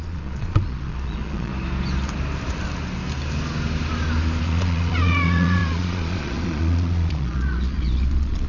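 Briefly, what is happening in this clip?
Black stray cat meowing repeatedly in short calls that bend in pitch.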